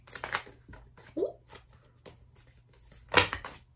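A deck of tarot cards being shuffled and handled, a quick run of soft card clicks and riffles, with one much louder slap of cards near the end.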